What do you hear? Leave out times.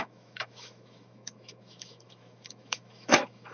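3D-printed plastic parts and their support material being scraped off a perforated build plate with a spatula and picked apart by hand: scattered scrapes and crisp clicks.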